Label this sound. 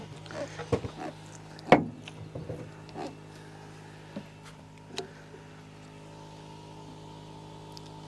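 engine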